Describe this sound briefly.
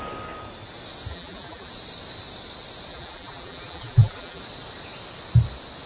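Insects calling in a steady, pulsing high trill.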